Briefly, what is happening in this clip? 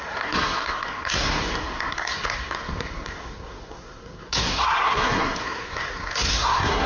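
Kendo fighters' kiai, loud shouted yells, some held on one pitch, with sharp knocks of bamboo shinai striking and feet stamping on the wooden floor.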